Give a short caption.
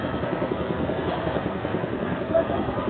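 An engine idling steadily, with a rapid, even pulsing.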